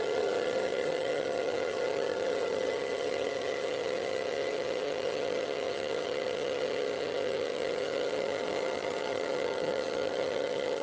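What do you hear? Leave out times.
Spray gun hissing steadily as it sprays activator over hydrographic film floating in the dipping tank.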